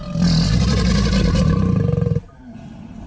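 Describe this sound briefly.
Crocodile growling.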